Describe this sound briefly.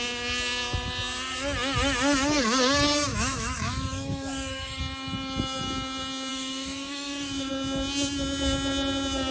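RC speedboat motors running flat out, a continuous high whine whose pitch wavers and jumps as the hulls skip across the water.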